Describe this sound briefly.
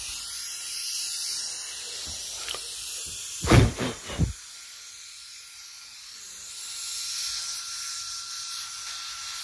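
High-pressure air hissing out of a Monel PCP air rifle's 4000 psi air tube as it is bled slowly through a male quick-coupler pressed into the valve, the hiss swelling and fading. The tube is being emptied this way because the teflon valve blocks the transfer port, so firing will not release the air.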